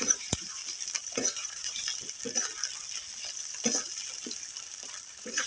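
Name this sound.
frying onions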